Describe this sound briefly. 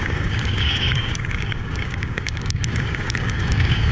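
Strong wind buffeting an action camera's microphone in a low rumble, with choppy sea water rushing and splashing under a wing-foil board.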